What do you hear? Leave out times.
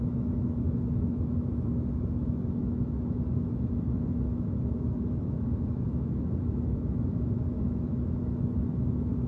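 Steady in-flight cabin noise of an Embraer E170 jet, heard from a window seat over the wing: the drone of its GE CF34 turbofans and rushing air, with a constant low hum running through it.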